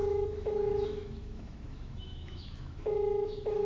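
Ringback tone from a mobile phone on speaker: two double rings, each a pair of short low beeps, about three seconds apart. It means the called number is ringing and has not yet been answered.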